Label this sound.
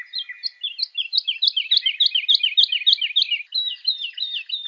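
parakeet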